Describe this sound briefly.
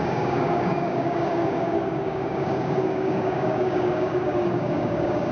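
Subway train running through a tunnel and slowing into a station: a steady rumble of wheels on rail with a motor whine of several tones that falls in pitch as the train brakes.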